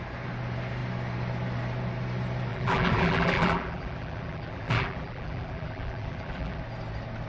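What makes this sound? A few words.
vehicle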